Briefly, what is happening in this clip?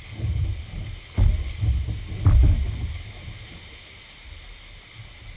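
A canoe being paddled through floodwater: low thuds and knocks of the paddle strokes against the hull.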